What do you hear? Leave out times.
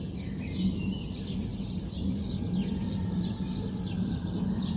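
Vegetable slices deep-frying in a pan of hot oil: a steady crackle of small pops, over a low steady hum.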